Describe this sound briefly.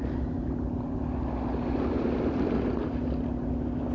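Wind on the microphone and sea against a concrete seawall.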